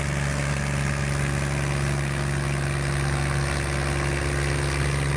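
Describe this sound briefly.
International 523 tractor's diesel engine working hard at full throttle while it pulls a weight-transfer sled.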